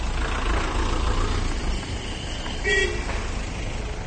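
Road traffic noise on a bridge with a steady low rumble, and a short vehicle horn toot about three seconds in.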